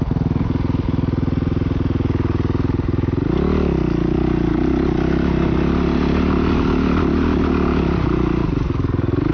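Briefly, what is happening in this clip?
Motocross dirt bike engines racing.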